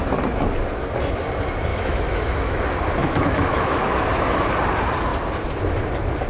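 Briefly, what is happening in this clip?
Steam tram train of wooden carriages and vans rolling past, its wheels clacking over rail joints.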